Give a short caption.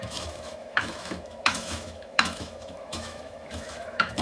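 Wooden pestle pounding and crushing Ferrero Rondnoir chocolate pralines in a bamboo mortar: irregular knocks and crunches, over a steady hum.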